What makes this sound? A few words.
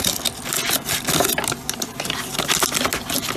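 plastic packaging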